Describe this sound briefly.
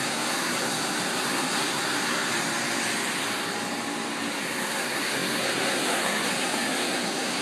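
Sodick AP500 wire-type EDM machine running.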